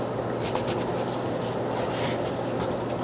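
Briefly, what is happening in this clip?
Pen scratching on paper in short bursts of drawing strokes, over a steady low hum.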